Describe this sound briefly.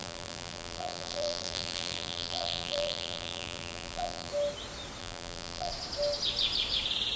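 Woodland birdsong.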